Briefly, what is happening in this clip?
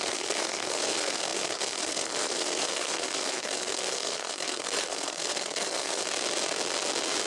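Piromax No Limit Fountain, a ground firework fountain, burning.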